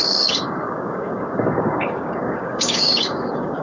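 A bird calls twice, with short high chirps right at the start and again about three seconds later, faint over a low background hiss.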